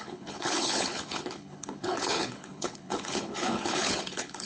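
A cardboard box being opened: packing tape cut and pulled free, with irregular rustling, scraping and sharp clicks of the cardboard being handled.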